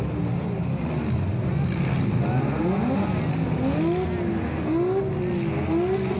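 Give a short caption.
Demolition derby cars' engines running together, one of them revving up and easing off again and again in a rapid series of rises and falls over a steady low rumble.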